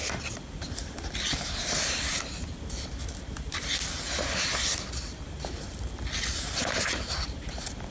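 Paper workbook pages being turned by hand: a series of soft rustles and page flips, the loudest near the end.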